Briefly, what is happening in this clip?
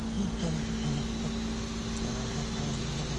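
Road traffic on a city street: cars and vans running past and idling in a steady rumble.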